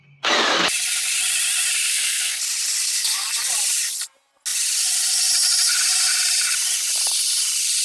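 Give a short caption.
Power jigsaw cutting a curved notch out of a clamped pine board, a loud, high-pitched buzz.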